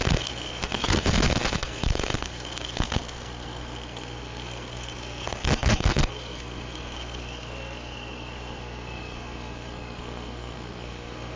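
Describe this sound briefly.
Steady electrical hum and thin whistling tones from an analog FPV receiver's audio channel, one whistle drifting slightly in pitch.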